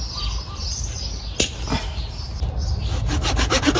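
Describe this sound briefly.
Pruning shears clicking a few separate times on a woody tamarind branch.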